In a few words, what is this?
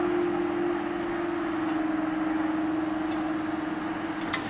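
diesel train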